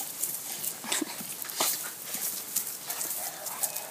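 Two Boerboel dogs play-wrestling on grass: faint, scattered short scuffles and brief dog vocal sounds.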